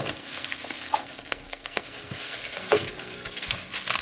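Bubble-wrap package being handled, turned over and pressed flat by hand: plastic crinkling and crackling, with scattered sharp clicks, the loudest at the very start and about three seconds in.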